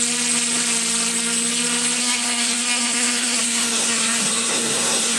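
Tarot FY680 hexacopter's six 2814 770kV brushless motors and 11x5 propellers running steadily in flight, heard close from the craft itself, with a thin high whine over the buzz. The sound cuts off abruptly just before the end.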